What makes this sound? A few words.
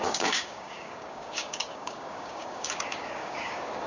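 air rifle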